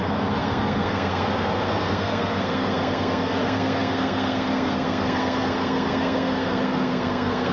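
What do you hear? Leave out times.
Diesel engine of a Caterpillar Challenger tractor running steadily with a low drone over heavy mechanical noise.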